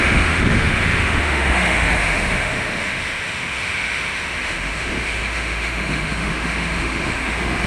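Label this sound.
car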